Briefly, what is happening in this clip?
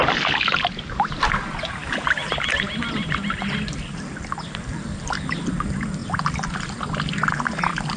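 Water sloshing and splashing.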